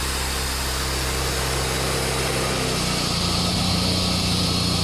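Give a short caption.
Wood-Mizer LT40 band sawmill sawing a board from a cherry log: the engine runs steadily under load while the band blade hisses through the wood.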